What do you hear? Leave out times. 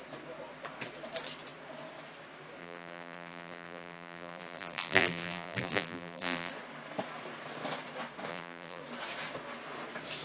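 Small objects handled and set down on a tabletop: a trading card in a rigid plastic top loader and a marker pen, giving light clicks and taps.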